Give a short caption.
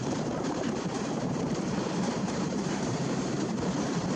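Ballast train's empty hopper wagons rolling steadily past on the rails, with wind buffeting the microphone.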